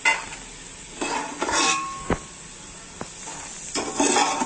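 Steel slotted spoon scraping and clinking against a steel pot several times as fried peanuts are scooped out of hot oil, over a low sizzle of the oil.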